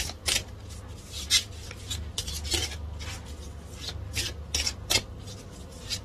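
A deck of cards being shuffled by hand: faint, irregular crisp flicks and snaps of card against card, over a low steady hum.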